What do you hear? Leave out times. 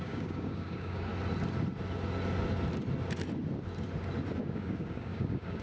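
Diesel locomotive hauling a passenger train past.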